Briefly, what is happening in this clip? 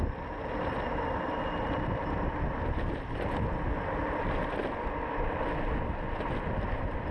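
Wind buffeting the microphone and tyre rumble from an electric scooter riding along a street.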